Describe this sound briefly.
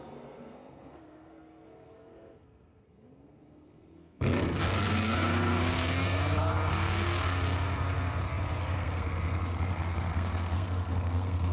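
Drag cars running down a drag strip, heard in three runs in turn. Each time a loud engine comes in suddenly at hard throttle, its pitch climbing and dropping as it pulls away and fades.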